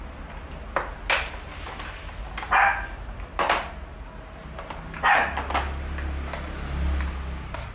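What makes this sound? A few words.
dog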